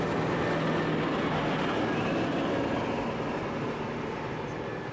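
Road traffic noise as a bus passes close by: a loud, steady rush with a low engine hum underneath, easing slightly over the seconds.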